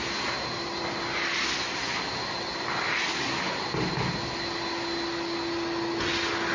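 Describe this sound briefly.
Wet-and-dry drum vacuum cleaner running steadily, its floor wand sucking shampoo foam and water out of a carpet.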